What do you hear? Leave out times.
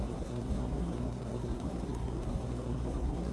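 Cessna 150's four-cylinder Continental O-200 engine and propeller droning steadily at climb power, a constant, unchanging hum of layered low tones.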